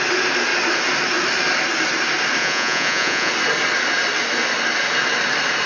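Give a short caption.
Hot tap water running from a bathtub faucet into a plastic bucket, a steady splashing stream as the bucket fills.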